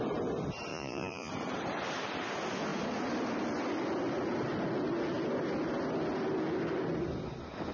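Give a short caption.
Jet engine noise on an aircraft carrier's flight deck: a loud, steady rush with faint steady whining tones from an F-35C's Pratt & Whitney F135 turbofan running while the jet sits on the catapult.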